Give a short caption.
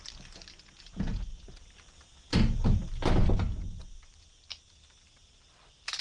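A house door being opened and pulled shut: a few rustles and knocks.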